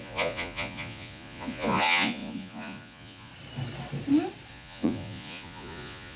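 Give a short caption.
Ceramic plate and bowl clinking and scraping as chopped vegetables are tipped from the plate into the bowl.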